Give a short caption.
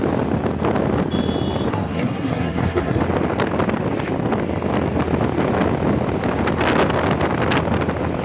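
Motorcycle ridden fast, with wind buffeting the microphone over the steady low drone of the engine and the road noise, growing slightly louder.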